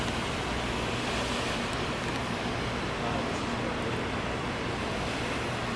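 Helium gas from a quenched 4.7 T Varian vertical-bore superconducting magnet rushing out of the roof quench vent: a steady, even rushing noise as the liquid helium boils off.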